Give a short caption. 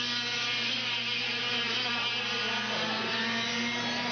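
Air-cooled two-stroke kart engines racing past, a continuous high-revving buzz from more than one kart whose pitch wavers slightly as they pass.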